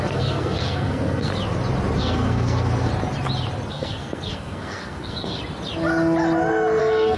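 A rooster crows once near the end, a loud drawn-out call, over steady chirping of small birds. A low vehicle-engine hum runs under the first few seconds and fades out about three seconds in.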